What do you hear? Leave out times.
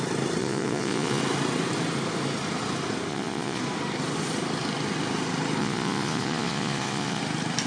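Steady low rumble of outdoor background noise.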